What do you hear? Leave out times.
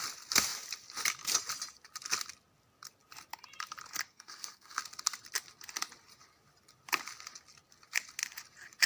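Machete chopping and prying into a dead, fibrous palm stump: irregular sharp chops with stretches of tearing and scraping as the soft rotten fibres are cut and pulled apart.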